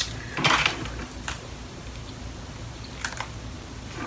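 A few light clicks and taps of long acrylic nails on a smartphone as it is picked up off a desk and handled, with a short rustle about half a second in.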